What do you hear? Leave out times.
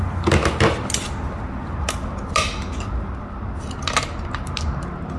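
Scattered light plastic clicks and knocks as the AAA batteries in a graphing calculator's rear battery compartment are handled.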